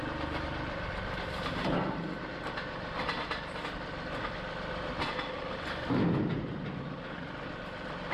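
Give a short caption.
John Deere 2038R compact tractor's three-cylinder diesel engine running while the loader grapple carries a log section.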